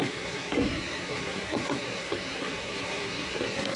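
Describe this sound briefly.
Scattered light metallic clicks and ticks as a Torx screwdriver works the screws holding a car door's latch and lock actuator.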